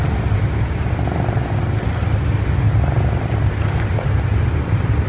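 A domestic cat purring, the purr swelling with each breath about every second and a half, contented as it is scratched. A small click sounds once, near the end.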